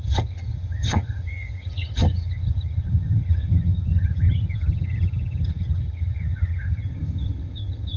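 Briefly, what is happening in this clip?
Small birds chirping and singing throughout.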